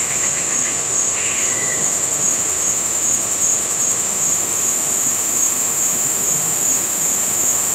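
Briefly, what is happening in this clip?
Steady, high-pitched chorus of crickets and other insects.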